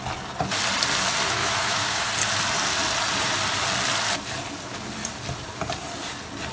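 Halwa sizzling and bubbling in a hot nonstick wok, a steady hiss that turns much louder for a few seconds from about half a second in, with scattered light scrapes and taps of a spatula stirring it.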